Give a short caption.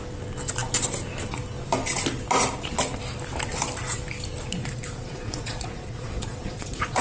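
People eating a meal at a table: quiet chewing.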